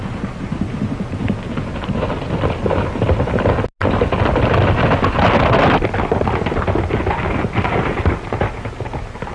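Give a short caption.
Several horses galloping past on a dirt trail.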